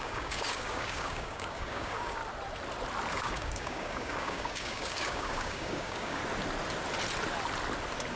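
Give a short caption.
Shallow surf lapping and sloshing around someone wading through ankle-deep Gulf water, with scattered small splashes.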